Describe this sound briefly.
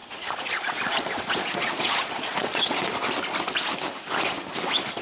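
A puppy digging at a quilted fabric dog bed: rapid scratching and rustling of claws and paws on the fabric, with a few short squeaks among the scratches.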